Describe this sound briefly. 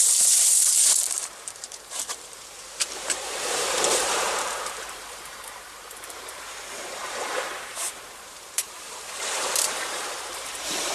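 Surf washing on the shore.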